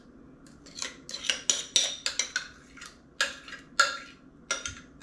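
A spoon scraping thick dip out of a glass measuring cup into a china bowl, clinking against the cup and bowl about a dozen times in quick, irregular taps.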